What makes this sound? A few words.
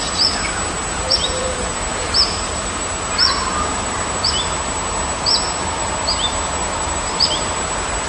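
bird, diesel locomotive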